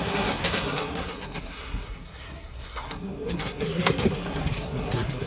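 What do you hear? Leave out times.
Traction elevator heard from inside the cab: a steady low hum and rumble with scattered clicks and knocks.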